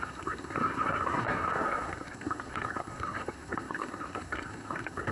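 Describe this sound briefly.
Paddle strokes dipping and splashing in lake water, with many small irregular drips and splashes.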